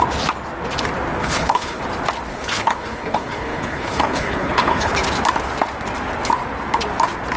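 One-wall handball rally: a rubber handball is slapped by hand, strikes the concrete wall and bounces on the court. More than a dozen sharp smacks, each with a short ring, come at irregular intervals.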